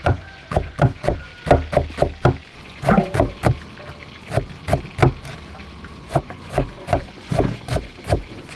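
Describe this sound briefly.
A broad kitchen knife chopping soft leafy greens on a thick round wooden chopping board.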